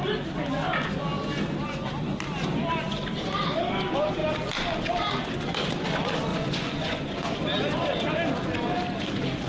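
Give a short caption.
Players' voices calling out across a field hockey pitch.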